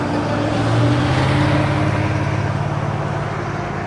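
A low, steady rumbling drone under a rushing noise that swells about a second in and then slowly fades, heard with the closing channel logo.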